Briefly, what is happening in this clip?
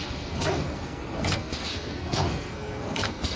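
Plastic bag making machine running.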